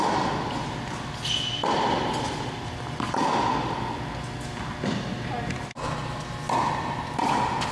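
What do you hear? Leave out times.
Tennis ball struck by rackets in a rally.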